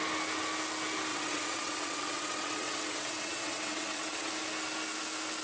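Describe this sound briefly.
Electrolux Grand Marquise model 1521 canister vacuum cleaner running with its power nozzle, pushed back and forth over carpet; a steady whine whose higher tones waver slightly as the nozzle moves.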